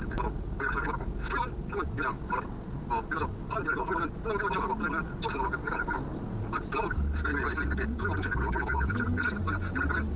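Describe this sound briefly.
Low, steady road and engine rumble inside a car cabin during slow driving in traffic, with a voice-like sound running over it throughout.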